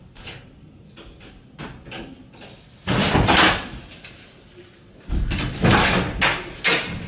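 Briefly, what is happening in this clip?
Keys rattling and clicking in a wooden door's lock.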